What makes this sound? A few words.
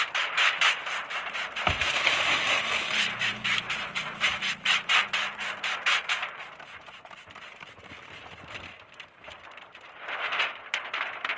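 window film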